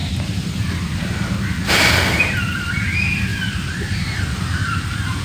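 A short rush of noise about two seconds in, followed by a bird's warbling, gliding calls over a faint outdoor background.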